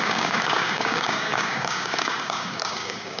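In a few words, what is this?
applause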